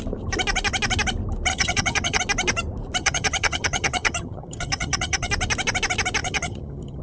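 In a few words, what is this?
duckling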